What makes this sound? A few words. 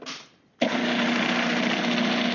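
food processor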